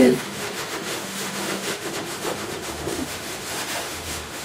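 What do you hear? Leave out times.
A paintbrush scrubbing paint onto paper in rapid, repeated strokes.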